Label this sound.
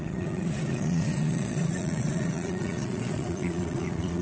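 engine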